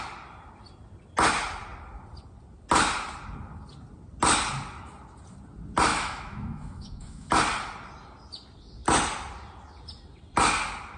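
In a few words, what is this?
felling wedge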